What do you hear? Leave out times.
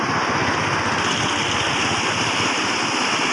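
Fast, turbulent muddy floodwater rushing and churning through the piers of a railway bridge: a steady, loud, even wash of water noise.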